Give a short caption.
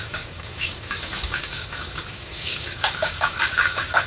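Wooden craft stick stirring thinned acrylic pouring paint in a plastic cup.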